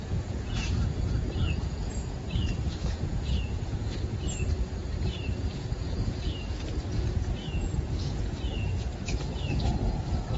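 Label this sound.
bird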